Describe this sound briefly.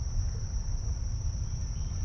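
Insects droning in one steady high tone over a low rumble, with a few sharp clicks.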